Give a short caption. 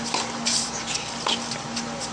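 Tennis rally.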